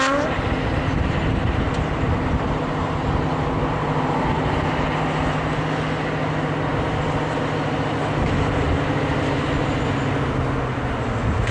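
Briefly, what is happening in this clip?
Class 55 Deltic diesel locomotive 55022 'Royal Scots Grey' moving slowly with its twin Napier Deltic two-stroke engines running, the engine note steady and growing louder as it approaches.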